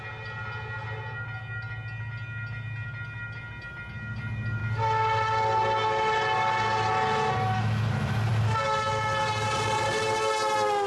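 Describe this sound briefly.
Union Pacific passenger train's diesel locomotive approaching and passing: its air horn sounds a long, steady chord from a distance.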